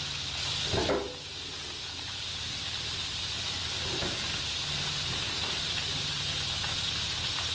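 Flour-battered oyster mushrooms deep-frying in a wok of hot oil: a steady sizzling hiss, with a brief short sound just over half a second in.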